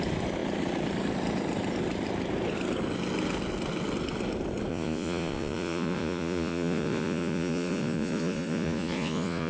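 Radio-controlled model airplane's small gas engine running steadily at low throttle while the plane sits on the ground or taxis. An uneven low rumble underneath is wind buffeting the microphone.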